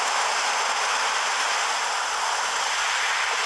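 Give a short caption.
Surf breaking on a sandy beach.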